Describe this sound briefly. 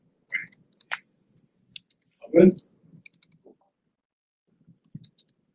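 A few scattered, light clicks from a laptop's keys and trackpad during an app switch.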